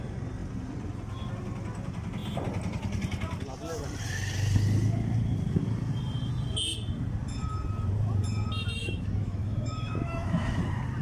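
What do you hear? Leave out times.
Busy street traffic heard from a moving scooter.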